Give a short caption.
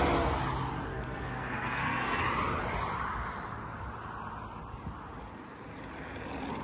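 Road traffic: cars passing one after another, each swelling and fading, some with an engine note that falls in pitch as it goes by.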